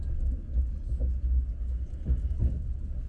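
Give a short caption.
Alfa Pendular electric tilting train running at speed, heard from inside the passenger car as a steady deep rumble that swells and eases, with indistinct voices in the background.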